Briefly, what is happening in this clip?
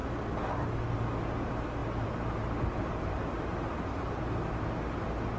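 Hankyu 3000 series electric train running on rail: a steady rumble and hum of the car.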